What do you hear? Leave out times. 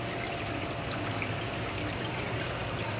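Steady running water, an even flow with no breaks, over a constant low hum.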